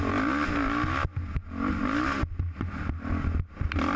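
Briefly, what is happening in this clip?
Off-road dirt bike engine revving up and down with the throttle as it is ridden hard along a rough trail.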